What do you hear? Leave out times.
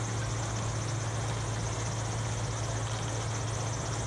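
Heavy machinery running steadily, an engine with a constant low hum under a high hiss.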